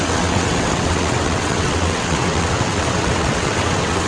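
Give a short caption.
Steady rushing of falling water from a waterfall into a river pool.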